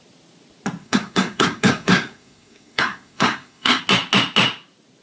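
Small hammer tapping a roll pin to drive it in and secure a Magpul MOE trigger guard. Two quick runs of about six sharp taps each, roughly four a second with a short pause between them, then one more tap near the end.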